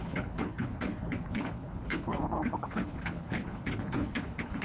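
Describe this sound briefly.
Hens pecking at food on a dirt floor close by: a quick, irregular patter of beak taps.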